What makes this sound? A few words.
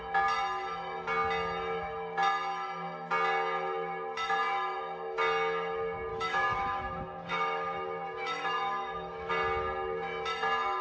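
church bell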